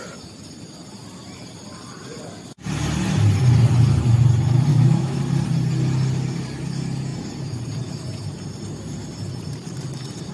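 A low rumble starts abruptly about three seconds in, is loudest for the next few seconds, then eases off to a steady lower level.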